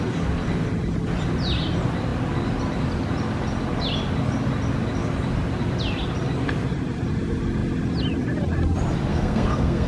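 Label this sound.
tamarin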